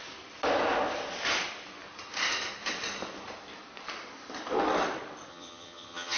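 Tools and parts of a drill kit being handled in its plastic carrying case: a sharp knock about a second in, then scattered knocks and rattles, and a denser clatter with metal pieces clinking near the end.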